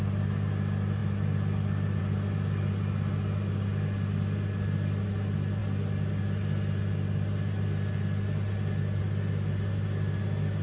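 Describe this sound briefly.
Caterpillar cold planer milling up the asphalt road, its diesel engine and cutting drum making a steady, loud, low drone with a rough noise above it that never lets up.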